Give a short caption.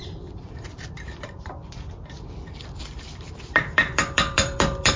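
A screwdriver and the steel anti-rattle spring clinking and scraping against a front brake caliper as the spring is levered back into place. The sounds start as scattered clinks and scrapes.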